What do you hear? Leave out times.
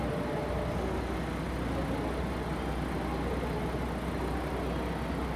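Diesel engine of a KiHa 147 railcar idling steadily while the train stands at the platform.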